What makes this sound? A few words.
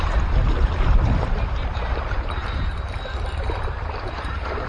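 wind noise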